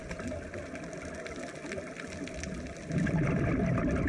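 Muffled underwater sound picked up through a GoPro's waterproof housing: a scuba diver's regulator breathing and bubbles, with a louder rush of exhaled bubbles starting about three seconds in.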